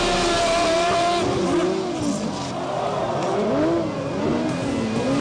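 Engines of several 1000cc racing sidecar outfits running hard, their pitch rising and falling as they are revved through a bend. The sound cuts off suddenly near the end.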